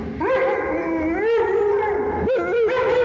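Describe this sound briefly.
Husky-type dog howling in two long, wavering calls.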